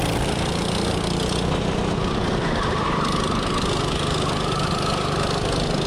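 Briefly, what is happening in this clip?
Small go-kart engine running steadily.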